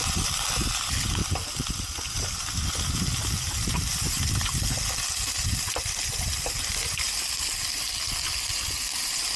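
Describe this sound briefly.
Food sizzling as it grills in a pan, a steady high hiss.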